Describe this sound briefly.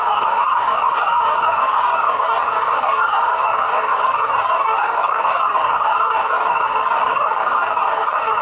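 Bachmann Class 117 DMU model's DCC sound decoder playing a first-generation diesel multiple unit's engines running, through the model's small speakers. The sound is steady and thin, with no deep bass.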